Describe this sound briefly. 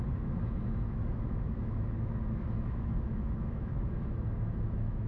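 Chevrolet Cruze's diesel engine and tyre noise droning steadily inside the cabin at highway speed.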